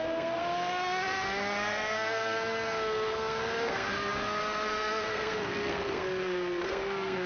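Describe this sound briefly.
Race superbike engine held at high revs on track, heard on board with wind rush.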